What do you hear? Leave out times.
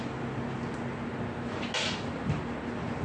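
Clusters of sharp, irregular clicks over a steady low hum.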